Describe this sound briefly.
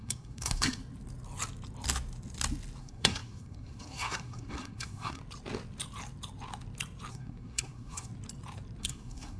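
A thin slab of ice being bitten and chewed: a continuous run of sharp, irregular crunches and cracks, with a low steady hum underneath.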